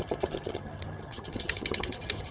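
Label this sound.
screwdriver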